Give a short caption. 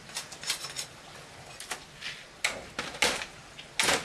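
Irregular sharp knocks and clatters of a bamboo pole and hard objects striking ground and a concrete path, a few ringing briefly.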